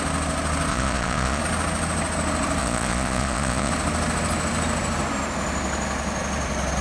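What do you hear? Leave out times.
Shantui SD22 crawler bulldozer's diesel engine running steadily as the dozer pushes dirt.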